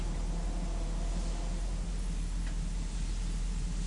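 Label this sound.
rumble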